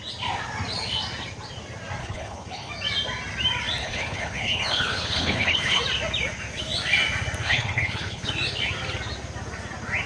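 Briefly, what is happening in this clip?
Many birds chirping and calling at once, a busy, irregular run of short chirps with some brief rising and falling whistles.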